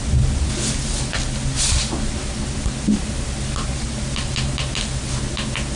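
Soft rustling of knit gloves sliding over an iPhone 12 Pro Max, then about ten small, sharp clicks in the second half as its side buttons are pressed.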